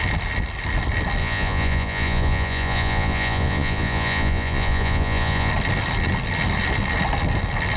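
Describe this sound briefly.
Steady rushing noise of a track bike riding a wooden velodrome at about 25 mph, heard from a camera on the bike: wind over the microphone and tyres rolling on the boards, with a steady high hum underneath.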